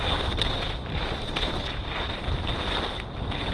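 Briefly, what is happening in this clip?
Wind buffeting the microphone of a chest- or helmet-mounted action camera as the skier runs at about 40 km/h, with the hiss and scrape of skis carving on packed snow swelling and fading through the turns. A thin steady high tone runs underneath.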